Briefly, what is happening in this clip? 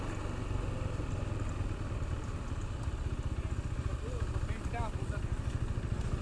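KTM 390's single-cylinder engine running steadily at low revs as the motorcycle rolls slowly through traffic.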